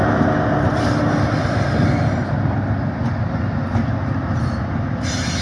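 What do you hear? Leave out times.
Class 43 HST power car diesel engine running as the train moves slowly past, a steady loud drone with a constant engine hum.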